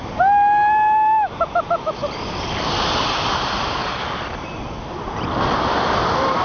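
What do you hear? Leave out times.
Airflow rushing over the camera microphone mounted on a tandem hang glider, swelling louder at times as the glider flies its flip.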